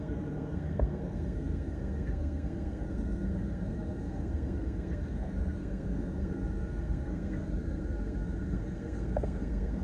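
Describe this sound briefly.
Inside the cabin of a Boeing 737-800 taxiing: a steady rumble from its CFM56-7B engines at taxi power and the rolling airframe, with three brief knocks.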